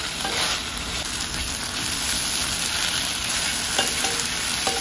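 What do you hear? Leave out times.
Sliced yellow onions frying in olive oil and butter in a stainless steel pot, a steady sizzle, stirred with a wooden spatula that scrapes and taps against the pot now and then. The onions are cooking down toward caramelization.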